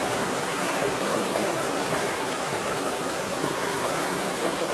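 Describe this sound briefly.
Mountain river rushing, a steady, even noise of fast-flowing water.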